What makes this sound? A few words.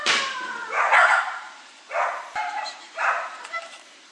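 dog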